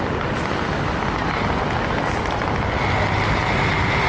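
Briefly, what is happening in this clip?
City street traffic: buses and cars driving past with their engines running.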